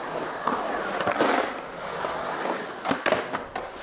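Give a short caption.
Skateboard wheels rolling through a concrete bowl, with Independent trucks grinding the coping.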